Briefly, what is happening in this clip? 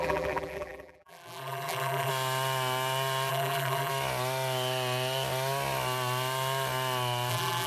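An 82 cc two-stroke chainsaw with a 24-inch bar runs at high revs while its chain cuts through a thick log.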